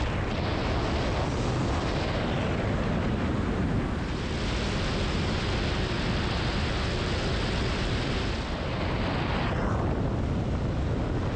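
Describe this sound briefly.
Loud, steady rush of airflow and wind noise over a sailplane's canopy and the camera microphone, from the takeoff roll into flight.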